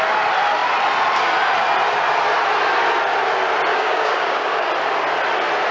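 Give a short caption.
Ice hockey arena crowd: a steady, loud din of cheering and applause.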